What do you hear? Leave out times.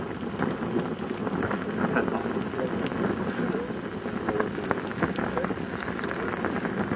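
Flames crackling right at the built-in microphone of a DV camcorder that is itself burning.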